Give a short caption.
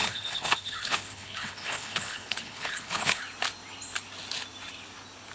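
Dry dead bark and sticks crackling and snapping as they are handled and pushed into a gap at the base of a tarp shelter: a string of sharp, irregular cracks and crunches in leaf litter.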